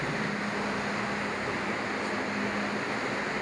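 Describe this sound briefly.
Steady, loud machinery drone with a constant low hum, the continuous noise of port cargo-handling machinery heard from inside a container ship's hold.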